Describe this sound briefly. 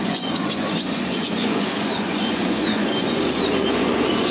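Small birds chirping in the background.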